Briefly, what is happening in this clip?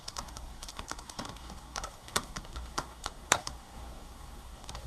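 Typing on a computer keyboard: irregular keystrokes in runs with short pauses, over a low steady hum.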